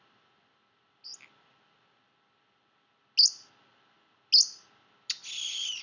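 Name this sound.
parrotlet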